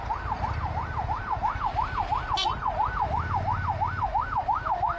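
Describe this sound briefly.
A siren in a fast yelp.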